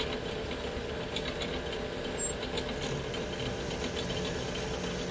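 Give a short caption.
Metal lathe at rest with a low hum and a few sharp clicks.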